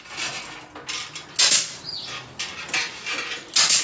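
Kamsin K-SC7C 15-gauge pneumatic C-ring gun firing twice, about two seconds apart, clinching steel C-rings onto chicken wire. Light metallic rattling of the wire being handled between the shots.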